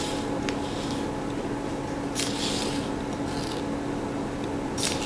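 Sphero Mini robot ball in a paper-box cover rolling across a paper map under remote control: soft scraping and rustling that comes and goes in short patches, over a faint steady hum.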